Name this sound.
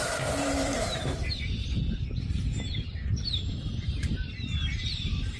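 heat gun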